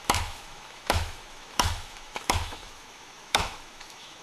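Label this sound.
machete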